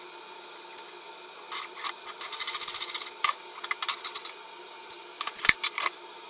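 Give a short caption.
Clicks, taps and scrapes of steel tweezers handling small sterling silver clasp parts on a jeweller's bench.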